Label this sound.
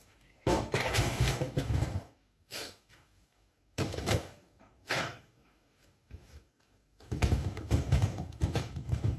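scraping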